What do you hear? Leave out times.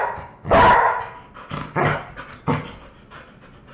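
Yellow Labrador retriever barking loudly and repeatedly, in runs of several barks separated by pauses.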